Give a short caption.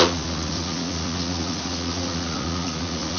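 Steady rain falling on a concrete rooftop terrace, under a low steady hum.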